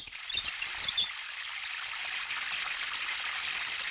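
A rusty valve wheel on a water tanker's outlet pipe is forced open with three sharp metallic squeaks in the first second or so. Water then gushes steadily out of the pipe.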